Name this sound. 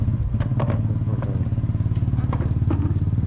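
motorcycle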